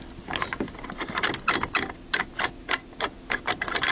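Wooden door knob and its brass spindle being rocked back and forth in an old rim latch, giving a quick, irregular run of light metallic clicks and knocks from about half a second in. The rattle is the knob's excess slack, from the worn-out bushes that hold the handles.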